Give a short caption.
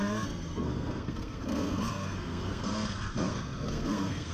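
Dirt bike engine revving up and down over and over as it is ridden hard around an endurocross course.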